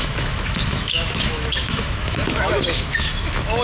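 Basketball bouncing on a hard outdoor court in irregular dribbles, with players' shouts from across the court near the end.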